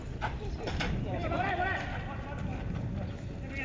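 Live football play on a dirt pitch: players' voices calling out across the field, with a few sharp knocks from the ball being kicked and running footsteps on the dirt.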